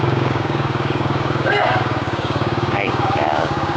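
Small motorcycle engine running steadily at cruising speed, a constant low hum with an even rapid pulse.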